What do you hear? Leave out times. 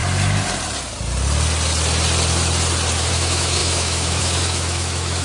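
Kubota B2420 compact tractor's three-cylinder diesel running steadily under load while its tractor-mounted sugarcane leaf mulcher shreds dry cane trash with a steady rushing hiss.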